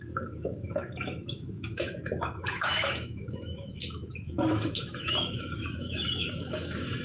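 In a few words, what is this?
pouring water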